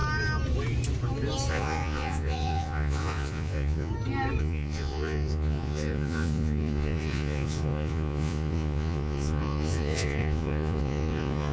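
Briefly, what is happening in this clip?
Steady road and engine rumble inside a moving car's cabin.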